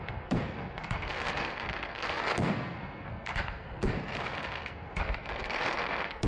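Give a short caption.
Aerial firework shells bursting in rapid succession during a pyrotechnic display.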